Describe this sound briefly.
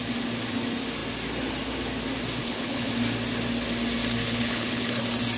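Onion, tomato and garlic sizzling steadily in oil in an aluminium pot over a gas burner, heard as an even hiss with a steady low hum beneath.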